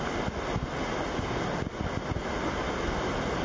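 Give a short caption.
Whitewater rapid pouring over granite rocks: a steady, loud rush of churning water.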